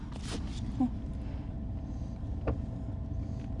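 Low, steady exhaust rumble of a 1950s car fitted with glasspack mufflers, heard from an adjacent car along with traffic noise.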